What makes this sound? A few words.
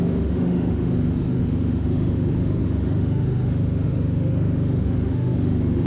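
motorcycle engine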